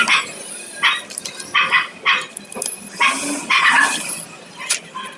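A dog barking and yipping, a series of short barks spaced irregularly, with light clicks from a plastic bottle being handled.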